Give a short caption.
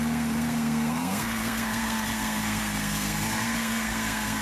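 Rotax 503 two-stroke twin snowmobile engine, freshly set up with cleaned points, a dipped carburettor and a new fuel pump, running steadily on a test stand.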